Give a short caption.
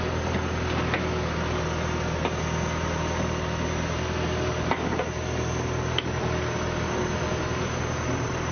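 Engine running steadily at a constant speed.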